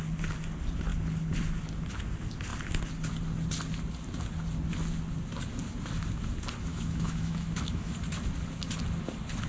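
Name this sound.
footsteps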